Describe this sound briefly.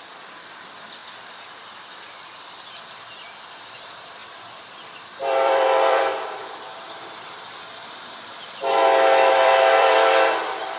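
Multi-note air horn of a CSX GE ES44AH diesel locomotive sounding as the train approaches: a short blast late on.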